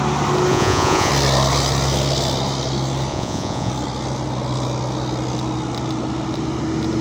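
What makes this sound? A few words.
car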